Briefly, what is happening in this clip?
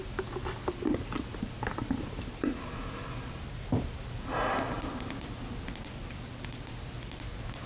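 Long fingernails tapping and scratching rapidly on a clear plastic snorkel tube, in fast flurries of sharp clicks with slower single taps and scrapes between.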